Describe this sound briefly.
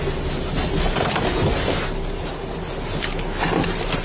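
Car driving: a steady low road-and-engine rumble.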